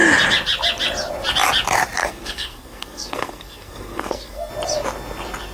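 A brief laugh at the start, then crunching as a raw sweet pepper is bitten into and chewed close to a clip-on microphone. The crunches come in a cluster about two seconds in, with a few fainter ones later.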